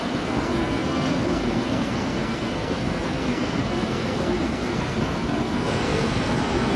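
Steady hiss of heavy rain, with a passenger train rolling slowly through the station yard underneath it.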